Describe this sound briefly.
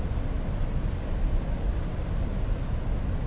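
Aharbal waterfall, a large cascade dropping into a plunge pool in a rocky gorge: a steady, unbroken rush of falling and churning water.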